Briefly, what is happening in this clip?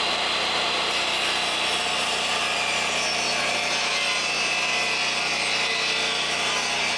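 Jobsite table saw running and ripping long boards, a steady cutting noise under load.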